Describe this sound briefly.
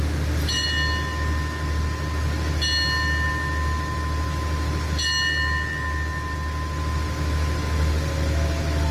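Steady low hum of a standing diesel-hauled passenger train, its engines idling at the platform.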